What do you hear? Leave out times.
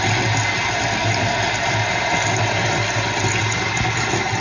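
Newly installed toilet fill valve refilling the tank: a steady rush and hiss of water pouring in.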